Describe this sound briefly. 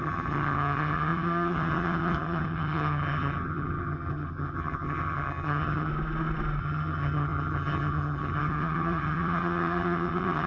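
Racing kart's two-stroke engine running hard, its pitch climbing and dropping repeatedly as the kart speeds up and slows, with the engines of other karts in the pack close around it.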